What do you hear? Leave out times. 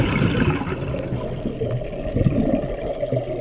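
Scuba diver breathing through a regulator underwater.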